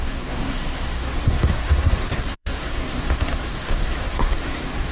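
Computer keyboard keys being typed: a short run of key clicks starting about one and a half seconds in and stopping about a second before the end, broken by a moment of dead silence in the middle.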